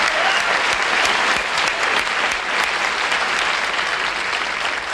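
Studio audience applauding, the clapping slowly dying down toward the end.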